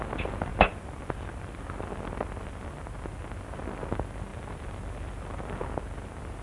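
Crackle and scattered pops from an old 1931 film print's optical soundtrack, over a steady low hum, with one louder pop about half a second in.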